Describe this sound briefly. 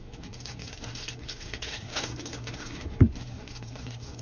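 Hands handling trading cards and foil card packs: a patter of small clicks and crinkles.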